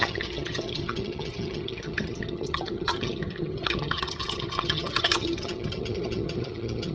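Thick white chicken chili stirred and scooped with a ladle in a Dutch oven: wet sloshing, with irregular small drips and splats as it pours back off the ladle. A steady low hum runs underneath.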